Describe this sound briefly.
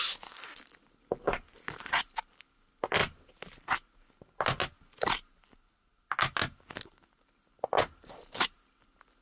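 Fluffy white NIVEA-cream slime being squeezed and pressed by hand and with a small plastic case.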